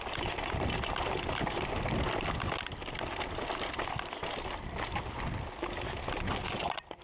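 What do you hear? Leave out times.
Mountain bike rattling and clattering over a rough, stony dirt trail: tyres crunching on loose gravel and the bike and camera jolting with many small knocks.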